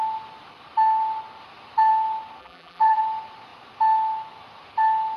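A car's warning chime: a single ringing tone that repeats about once a second, each ring fading out quickly, six times.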